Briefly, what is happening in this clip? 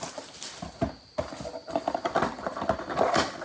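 A cardboard trading-card box being torn open by hand and its foil card packs pulled out: irregular tearing, rustling and crinkling.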